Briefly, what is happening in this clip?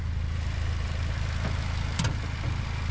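Car hood release pulled and the hood unlatching.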